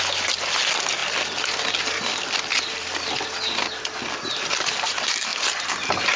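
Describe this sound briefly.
Goats feeding on a bunch of jackfruit leaves: leaves and twigs rustling and crackling as they are tugged and chewed, with many small crunching bites.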